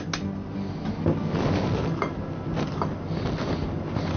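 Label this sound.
flour sifter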